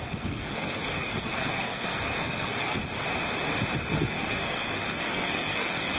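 Ocean surf surging and washing over coastal rocks, a steady rushing wash, with wind on the microphone.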